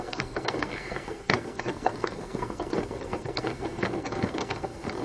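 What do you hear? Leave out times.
Screwdriver backing a long screw out of a brass doorknob.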